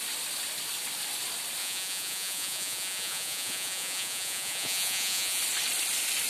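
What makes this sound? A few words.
rain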